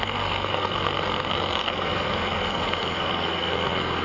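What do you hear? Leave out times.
AJS 650 CSR's 650 cc parallel-twin engine running while the motorcycle is ridden along, its pitch rising and falling gently with engine speed.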